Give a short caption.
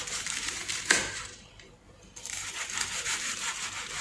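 Kitchen knife sawing through a freshly fried panko-crusted chicken katsu cutlet, the crisp breadcrumb coating crunching and crackling.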